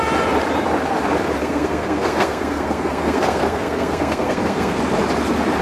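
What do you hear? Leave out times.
Meter-gauge passenger train running steadily, wheels clattering over the rail joints under a continuous rumble.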